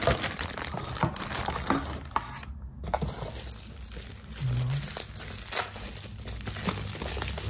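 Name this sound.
plastic packaging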